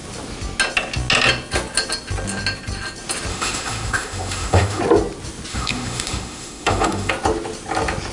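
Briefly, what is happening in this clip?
Socket ratchet wrench ratcheting in quick, regular strokes as screws are driven to secure a chop saw base to its cutter head.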